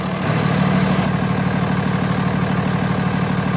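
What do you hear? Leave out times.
2013 Freightliner M2 dump truck's 300-horsepower Cummins diesel idling steadily.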